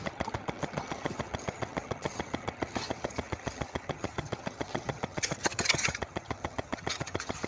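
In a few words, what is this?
footsteps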